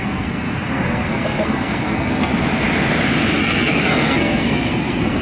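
Steady low rumble of an idling watercraft engine mixed with wind on the microphone, with a brief louder rush of noise about three and a half seconds in.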